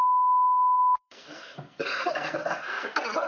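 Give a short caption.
An editor's censor bleep.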